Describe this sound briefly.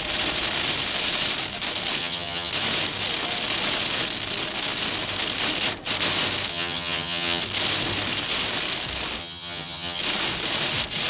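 Heavy rain pelting a car's windscreen and roof, heard from inside the car as a loud, steady, dense hiss.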